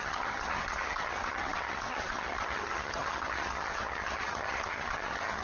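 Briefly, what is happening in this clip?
A large audience applauding steadily.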